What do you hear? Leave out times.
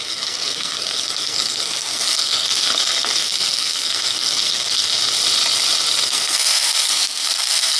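Food sizzling as it fries in a pan.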